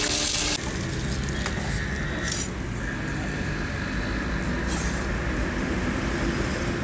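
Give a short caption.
Stick (shielded metal arc) welding on a cracked steel trailer axle.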